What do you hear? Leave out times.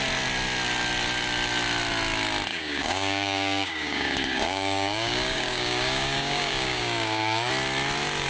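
Petrol earth auger's small two-stroke engine running hard while the auger bit drills into soil. The engine note sags and picks up again several times as the bit digs in under load.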